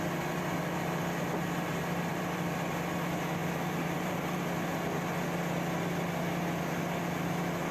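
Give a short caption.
Mobile crane's engine running steadily, a continuous even hum.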